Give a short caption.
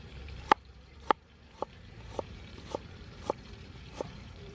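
Kitchen knife chopping on a thick wooden cutting board while slicing bell pepper and carrots: sharp, irregular knocks of the blade hitting the wood, some in quick runs.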